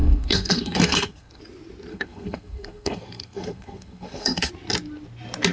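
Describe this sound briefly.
Plastic LEGO Technic bricks clicking and knocking together as they are handled and fitted, in scattered short clicks and brief rustles.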